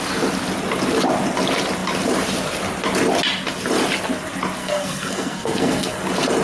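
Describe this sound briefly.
Wooden spatula stirring chicken, potato and tomato pieces in a pressure cooker: irregular scrapes and knocks against the pot over a wet, sizzling haze as the chicken sautés.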